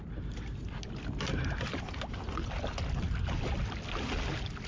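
A hooked brown trout thrashing and splashing at the surface right beside a kayak, with irregular splashes and water sloshing against the hull.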